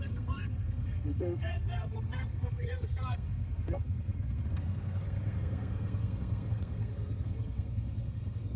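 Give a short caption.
ATV engines running steadily at low revs.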